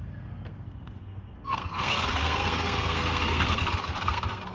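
Hosim RC truck's electric motor and drivetrain, heard on board. A low hum with a few small ticks runs until, just under two seconds in, the motor goes to throttle and becomes a loud whine whose pitch rises and falls. It eases off shortly before the end.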